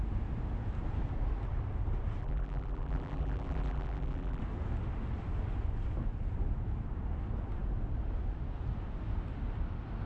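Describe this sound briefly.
Car driving on wet roads in the rain: a steady rumble of the engine and road with a constant hiss of tyres on water.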